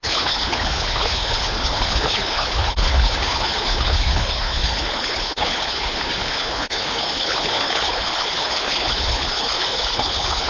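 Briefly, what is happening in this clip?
River water running over a shallow rocky riffle, a steady rushing hiss, with cicadas droning in a high steady band.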